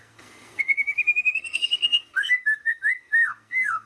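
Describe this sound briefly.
White-rumped shama (murai batu) singing in bursts of fast, varied whistled phrases separated by short pauses.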